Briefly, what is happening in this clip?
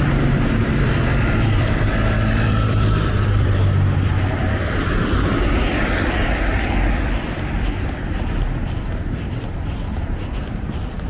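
Street traffic.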